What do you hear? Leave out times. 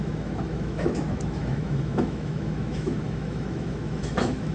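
Restaurant counter ambience: a steady low hum with scattered light clinks and knocks of tableware, about half a dozen in all.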